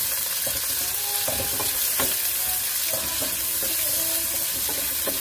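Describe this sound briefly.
Sliced bell peppers and onions sizzling as they fry in a nonstick pan, steadily stirred and tossed with a wooden spatula that scrapes and ticks against the pan.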